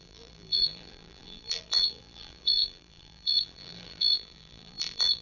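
Handheld home HIFU facial tightening device beeping as it fires along the skin: short, high beeps about every three-quarters of a second. A couple of sharp clicks fall between them.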